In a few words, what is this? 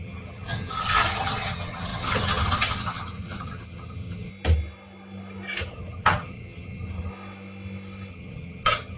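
sizzling liquid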